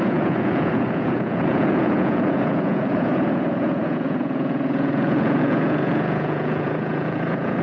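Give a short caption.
Honda CB400SS air-cooled single-cylinder engine running as the motorcycle is ridden at steady speed, heard from the rider's position under a steady rush of wind and road noise.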